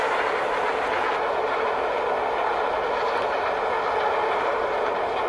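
A train running past, a steady loud rush of rolling noise with faint high steady tones joining about a second in.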